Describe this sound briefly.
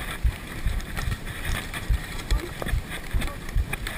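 Mountain bike ridden over a rough grassy trail.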